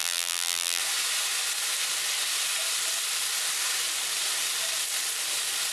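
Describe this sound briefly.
Chopped shallots, garlic and red chilies sizzling in hot oil in a frying pan as a wooden spatula stirs them.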